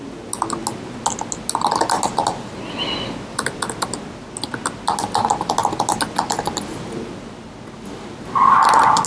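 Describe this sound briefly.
Typing on a computer keyboard in several short bursts of quick key clicks, with pauses between.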